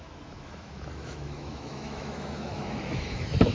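Car interior engine and road noise, a steady rumble that grows louder as the car picks up speed, with one sharp thump just before the end.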